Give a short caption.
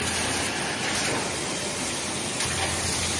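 Automatic woven-bag cutting, sewing and top-hemming line running: a steady, loud mechanical noise.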